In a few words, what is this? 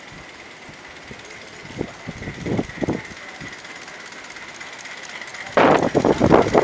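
miniature steam locomotive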